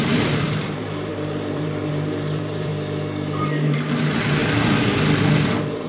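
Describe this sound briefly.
Industrial lockstitch sewing machine stitching in two short runs.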